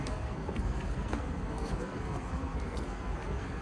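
Footsteps of a person walking, faint ticks about twice a second, over a steady low rumble of city and construction-site background.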